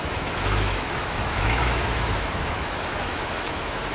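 Red vintage hot-rod sedan pulling away slowly, its exhaust a low rumble that swells twice, about a second in and again around two seconds in.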